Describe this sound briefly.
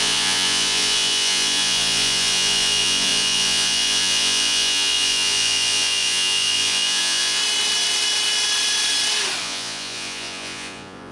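Old electric drill boring into a concrete block wall.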